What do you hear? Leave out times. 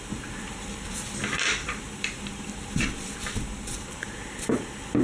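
Scattered light clicks and taps from handling a small piece of woven glass seed beads while a needle and thread are drawn through it.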